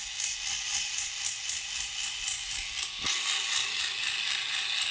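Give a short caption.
Toy electric drill running continuously, its motor and plastic gears giving a steady, rapid ratcheting whir as the spinning bit is pressed against a wooden spoon.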